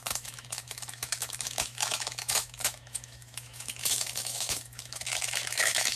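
Crinkly wrapping on a Mini Fashion toy capsule crackling and tearing as it is worked open by hand; scattered crackles at first, growing denser and louder about halfway through.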